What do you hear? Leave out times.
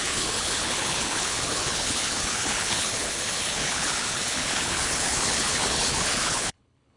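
Belt grinder running with a knife edge held against a fine belt for sharpening, giving a loud, steady hiss.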